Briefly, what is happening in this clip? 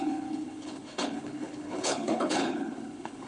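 Handling of a pink plastic-and-wire hamster cage as it is opened.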